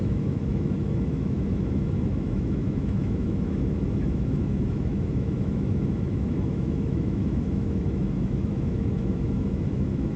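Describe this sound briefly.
Cabin noise of a Boeing 737-700 in flight during descent, heard from a window seat beside the wing: the CFM56-7B turbofans and rushing airflow make a steady low rumble with a faint constant hum.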